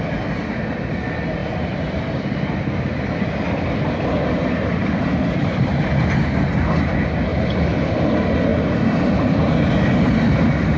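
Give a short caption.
Freight train cars rolling past at speed.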